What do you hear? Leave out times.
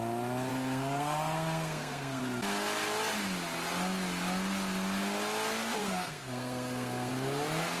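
Suzuki Jimny's engine revving hard under load in deep mud, its pitch rising and falling again and again.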